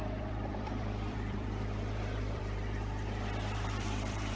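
Small motorboat's engine running steadily under way: an even low hum with a fixed pitch.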